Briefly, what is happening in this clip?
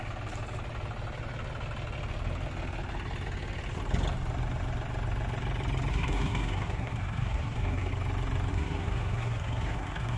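Diesel engines of a John Deere 5039D tractor and a JCB backhoe loader running steadily together under load, as the backhoe bucket pushes the tractor's heaped soil trolley.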